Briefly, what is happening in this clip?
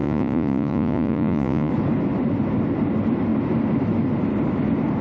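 Steady running noise inside a Shinkansen 200 series passenger car at speed: a constant low rush of wheels on rail and air along the body, holding the same level throughout.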